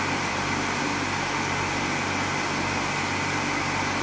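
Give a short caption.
Electric flour mill (chakki) running steadily while it grinds grain, a loud even machine noise with a low electric hum underneath.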